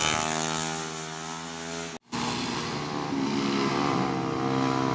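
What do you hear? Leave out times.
Small motorcycle engines running hard through a curve.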